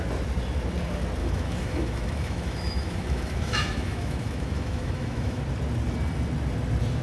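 Steady low rumble of background noise in a buffet dining room, with a brief high clink a little under three and a half seconds in.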